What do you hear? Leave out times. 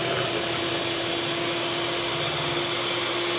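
Mondial electric hand mixer running, its beaters whipping a stiff, gelatin-set whipped cream filling in a metal bowl to break up the lumps and make it smooth.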